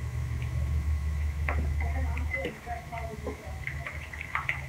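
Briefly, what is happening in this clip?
Wooden spoon stirring soup in a metal pot.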